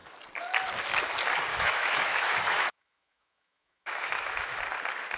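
Audience applauding in a large hall. The sound cuts out completely for about a second midway, then the applause comes back and fades away.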